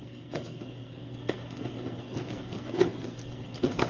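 Scissors cutting into the plastic stretch wrap and tape of a cardboard parcel: faint crinkling with a few light clicks.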